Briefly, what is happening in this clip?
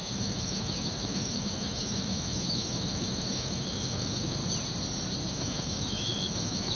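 Rainforest insects trilling steadily in two high, unbroken tones, with brief high chirps and short falling whistles scattered over them.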